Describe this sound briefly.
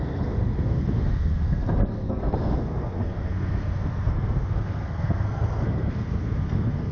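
Steady rush of wind buffeting the onboard camera's microphone as the Slingshot ride capsule swings through the air.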